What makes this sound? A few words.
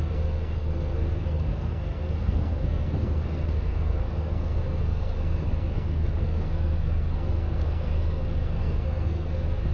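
boat engine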